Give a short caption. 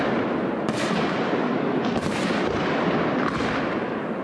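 Aerial fireworks display.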